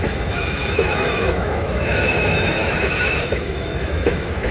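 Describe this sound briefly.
Freight train of covered box wagons rolling slowly past close by: a steady rumble of wheels on rails with rail-joint clicks. High-pitched wheel squeal comes and goes several times as the wagons take the curve.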